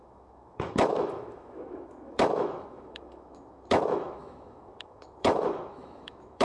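Glock 22 Gen 3 pistol firing .40 S&W rounds: five shots about a second and a half apart, each followed by a short echo.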